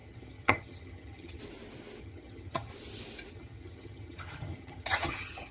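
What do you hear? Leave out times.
Potato dough being rolled and handled on a floured board: a few soft thumps and two sharp knocks from the wooden rolling pin and hands.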